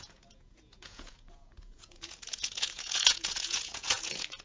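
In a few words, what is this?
card pack wrapper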